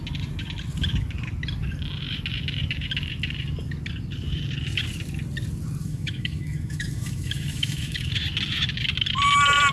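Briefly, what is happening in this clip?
Baby monkey calling with high, pitched coos.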